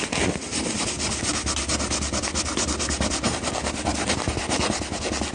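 Quick, repeated rubbing strokes on a printed circuit board as flux residue is scrubbed off the freshly tinned trace.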